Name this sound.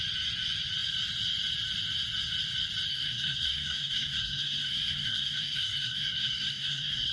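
knife chopping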